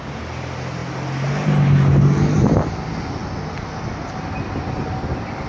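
Street traffic: a motor vehicle passes close by, its low engine hum building to loudest about one and a half seconds in and dropping away about a second later, over steady city traffic noise.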